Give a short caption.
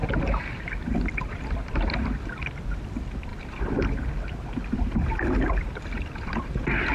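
Kayak paddle strokes through calm river water.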